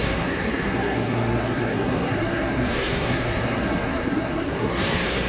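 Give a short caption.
Hankyu electric train running in an underground tunnel, heard from inside the car: a steady rumble of wheels and motors with a faint wheel squeal. Several short bursts of rail clatter pass.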